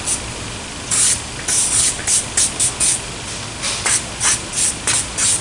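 Charcoal stick scratching across drawing paper in short quick strokes, about two or three a second.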